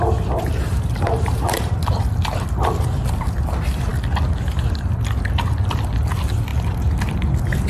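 Pit bull gnawing and chewing a whole raw chicken: irregular wet crunches and clicks, with one sharper crack just under one and a half seconds in.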